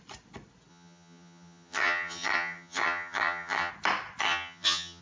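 Kitchen knife cutting a strip of pineapple core on a wooden cutting board: a few soft cuts, then from about halfway about eight sharp knocks of the blade hitting the board, a little under three a second, the first the loudest.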